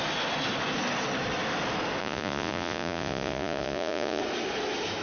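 Twin-engine jet airliner landing: a loud, steady jet roar with rushing air, and a faint steady whine about three seconds in.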